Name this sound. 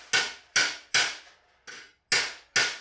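hammer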